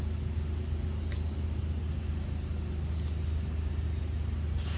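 A bird repeating a short, high chirp every second or so over a steady low hum.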